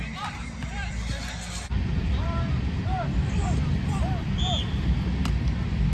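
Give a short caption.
Football practice field ambience: scattered distant shouts and calls from players and coaches over a steady low rumble.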